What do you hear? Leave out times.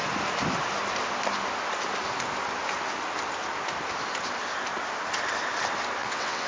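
Footsteps of someone walking on a paved city street, as scattered light clicks over a steady hum of distant city traffic.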